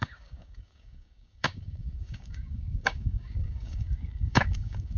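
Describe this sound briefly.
Pickaxe striking hard, stony soil.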